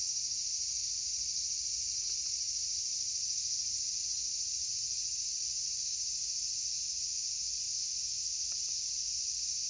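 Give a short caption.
Steady, high-pitched chorus of insects shrilling without a break.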